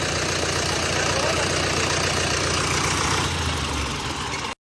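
Tractor diesel engine idling steadily. It cuts off suddenly about four and a half seconds in.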